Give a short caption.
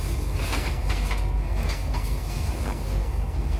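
Passenger train running along the track, heard from inside the carriage: a steady low rumble.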